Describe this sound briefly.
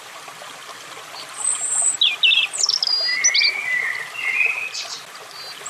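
European robin singing.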